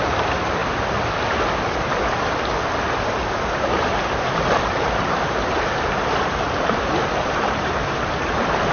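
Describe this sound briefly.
Fast mountain river rushing: a loud, steady, unbroken roar of water.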